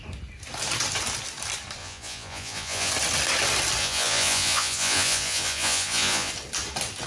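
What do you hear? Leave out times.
Clear plastic bag being crinkled and rustled in the hands, in repeated bouts of crackly rustling with small clicks and taps between them.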